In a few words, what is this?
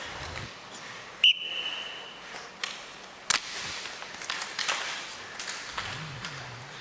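whistle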